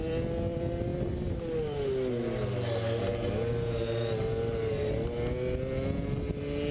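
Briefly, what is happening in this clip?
Pit bike engine at race pace, heard on board. Its pitch holds high on the straights, drops several times as the rider backs off for the corners, and climbs again as he accelerates out.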